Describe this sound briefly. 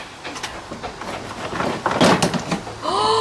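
Plastic front bumper cover of a Honda Civic Type R being tugged and worked loose by hand: irregular clicks, knocks and rattles of the plastic against its fixings.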